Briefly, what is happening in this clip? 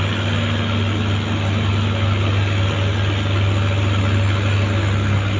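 Mahindra 555 DI tractor's diesel engine running steadily under load as it tries to pull an overloaded sugarcane trailer, a constant low hum with no revving.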